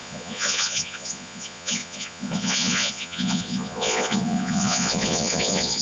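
Hands squeezing water out of grated bottle gourd, the water dripping and trickling back into a steel plate of water. Faint short splashes at first, then a steadier trickle in the second half.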